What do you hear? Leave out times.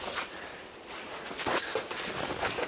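Plastic garbage bag rustling and rubbing as a flat-screen monitor is pulled out of it.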